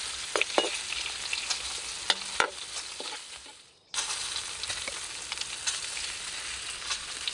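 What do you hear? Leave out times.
A whole duck sizzling as it fries in a wok, with sharp clicks and scrapes of a metal spatula against the pan now and then.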